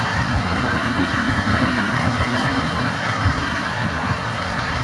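A vehicle engine idling, a steady low rumble with a steady hum over it that drops out about four seconds in.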